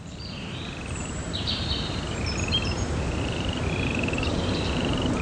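A natural soundscape fades in: a chorus of short, rasping, pulsed animal calls repeating a little faster than once a second, with scattered higher chirps over a low rumble that grows louder.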